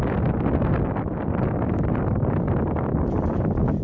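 Wind buffeting the microphone: a loud, steady rumble.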